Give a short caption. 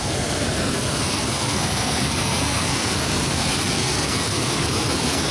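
Water gushing up under pressure from a burst underground water pipe.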